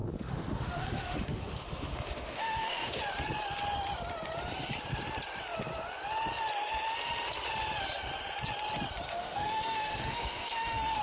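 Small-scale RC crawler's electric motor and gears whining, the pitch wavering up and down with the throttle. The whine comes in about two seconds in, over a low rumbling noise and light ticks.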